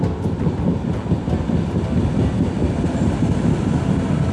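MBTA Green Line light-rail train passing on street-running tracks: a steady rumble of steel wheels on rail, loudest about halfway through.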